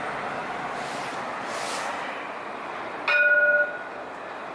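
Alstom Citadis tram running steadily as it pulls away along the track, with a brief hiss about one and a half seconds in. About two and a half seconds in comes one loud bell-like chime lasting half a second: the tram's warning gong.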